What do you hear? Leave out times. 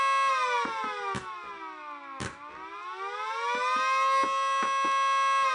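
Mini 2T22 two-tone siren running a fast wail.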